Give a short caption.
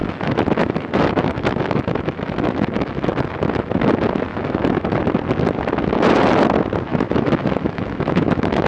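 Wind buffeting the microphone of a helmet camera on a Yamaha XJ900 Diversion riding at steady road speed.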